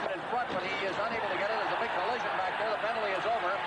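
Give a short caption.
Male TV commentator talking over the steady noise of an arena crowd, with a few short knocks from sticks and puck on the ice and boards.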